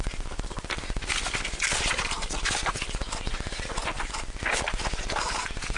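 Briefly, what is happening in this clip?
Sheets of paper rustling and sliding on a table as they are handled and swapped.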